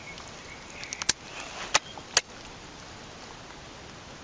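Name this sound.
clicks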